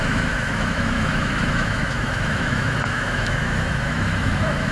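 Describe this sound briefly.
Motorcycle engine running steadily with road and traffic noise, picked up by a helmet camera on the moving bike.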